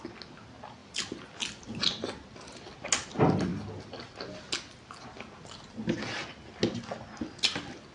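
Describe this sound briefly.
Close-up mouth sounds of a person chewing a mouthful of rice and egg curry eaten by hand, with irregular wet smacks and clicks. Fingers mix rice on the plate between mouthfuls.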